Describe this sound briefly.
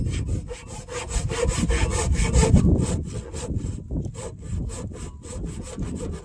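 Makita 18V cordless jigsaw cutting curves in a wooden board, the blade chattering rapidly through the wood. It runs in several long stretches with short stops and brief starts between them.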